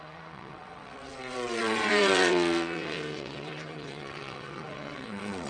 british motorcycle grand prix 2006 ... free practice 1 ... one point stereo mic to minidisk ...